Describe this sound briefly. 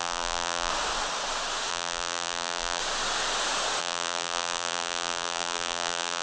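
Waterfall pouring down onto rocks and a pool close by: a loud, steady rush of falling water.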